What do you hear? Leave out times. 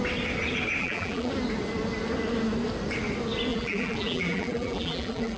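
Honey bees buzzing steadily as they forage among flowers, a continuous low hum.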